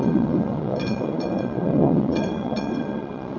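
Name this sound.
crossing bell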